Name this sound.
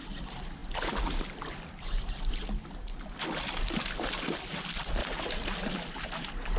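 fish splashing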